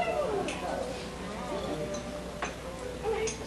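Indistinct voices talking, with a couple of sharp clicks.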